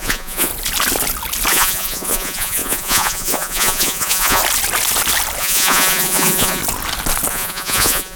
Soundscapes > Nature
Stamping Through Creek and River Stones , Fern Canyon Redwoods
Stomping and sloshing through a creek bed and river rocks recorded in the redwoods of california, Fern Canyon CA recorded on a Tascam D-05 field recorder